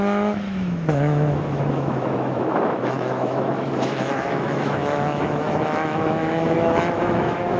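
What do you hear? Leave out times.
Rally car engine revving hard through the gears.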